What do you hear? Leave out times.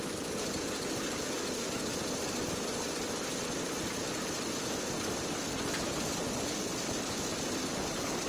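DL2 motor draisine running along the track: steady engine noise mixed with the rumble of its wheels on the rails.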